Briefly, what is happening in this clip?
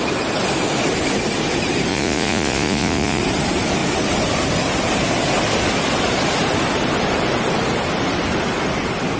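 Steady rushing roar of ocean surf on the coast, an even unbroken noise that swells gently now and then.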